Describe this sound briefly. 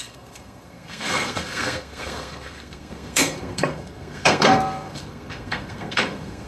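Kitchen handling sounds.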